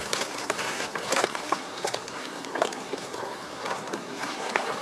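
Water washing along the hull of a Hobie Adventure Island sailing kayak under way, a steady hiss with scattered small splashes and ticks.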